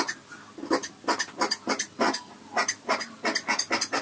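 Large dressmaker's shears cutting through two layers of fabric along a chalked line: a steady, uneven run of crisp snips, about three a second.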